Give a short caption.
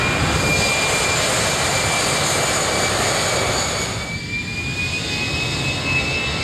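Jet airliners rolling down the runway at takeoff thrust: a steady, loud jet roar with a high fan whine.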